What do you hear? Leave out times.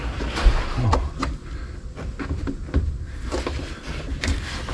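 Irregular knocks, clicks and rustling as a pickup's headliner board is pushed up against the cab roof and its plastic clips are pressed into place.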